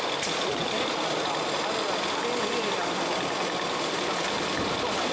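Packaging-line machinery running steadily: conveyors and a drop-type case packer for 5-litre jugs make a continuous mechanical din, with a faint steady high whine over it.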